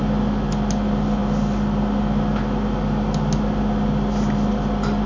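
Computer mouse clicking in a few quick pairs over a steady low electrical hum.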